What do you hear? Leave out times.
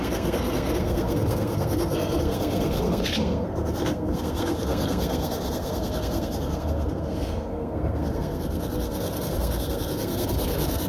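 Coloured pencil scratching faintly across paper in repeated shading strokes, with a couple of brief, slightly louder rustles.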